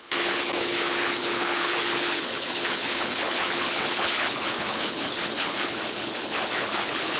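High-velocity pet grooming dryer blowing air through its hose and nozzle into a dog's thick wet coat: a steady loud hiss of rushing air, with a faint motor hum under it in the first half.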